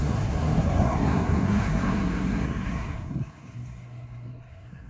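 Ranger side-by-side utility vehicle's engine revving up as it pulls away, then dropping to a quieter steady drone about three seconds in as it moves off across the field.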